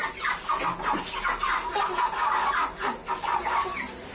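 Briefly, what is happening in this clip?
A flock of broiler chickens clucking, many short calls overlapping.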